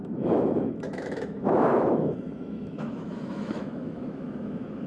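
Petrol pump nozzle filling a motorcycle's fuel tank, a steady low rush, with two short rustling bursts about half a second and two seconds in.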